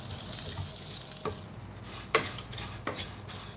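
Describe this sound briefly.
Wooden spatula stirring and scraping grated coconut in a frying pan, with irregular taps and scrapes against the pan over a faint sizzle as the coconut dry-roasts toward brown.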